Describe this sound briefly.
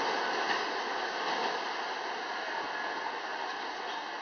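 Two New York City Subway trains, an R160 Q train and a B train, running through the station on the tracks either side of the platform, their wheels rumbling on the rails.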